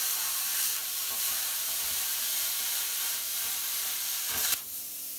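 Parkside PPS 30 A1 plasma cutter's air plasma arc cutting through painted sheet metal with a loud, steady hiss. The arc stops sharply about four seconds in, leaving a quieter hiss.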